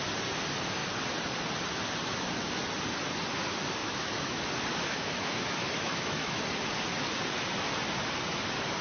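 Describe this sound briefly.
River rapids rushing steadily over and around rocks: a loud, even wash of white water that does not change.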